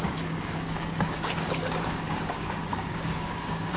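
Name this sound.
boat engine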